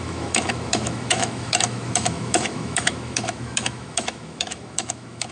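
Computer keyboard keys clacking in an uneven typing rhythm, about four keystrokes a second, over a low steady hum.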